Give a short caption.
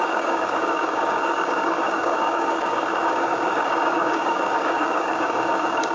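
Electric coil-winding machine spinning an aluminium voice-coil former as it winds on the third layer of copper magnet wire.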